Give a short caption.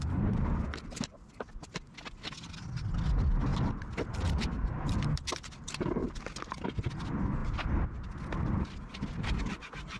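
Handling noises on an MDF router-table sled: many short clicks, scrapes and rubs.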